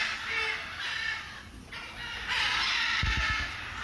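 Macaws squawking harshly in two long bouts: one over the first second and a half, another from a little past halfway to the end. A brief low thump about three seconds in.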